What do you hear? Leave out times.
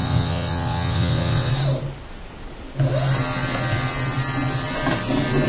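Renault Clio power window regulator motor and gearbox running in a series of runs with short pauses, driven by an Arduino Uno PWM H-bridge controller. Each run rises in pitch as it starts and falls as it stops; the later runs are shorter.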